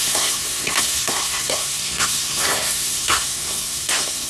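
Metal spoon scraping and clinking against a metal wok as vegetable fried rice is stirred, several irregular strikes over a steady sizzle from the hot pan.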